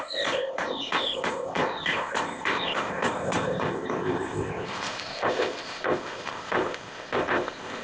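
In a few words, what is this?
wood chopping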